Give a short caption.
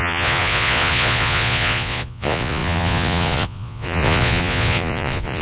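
Pressure-washer wand spraying a high-pressure water jet onto a concrete walkway, a steady loud hiss with the machine's low steady drone underneath.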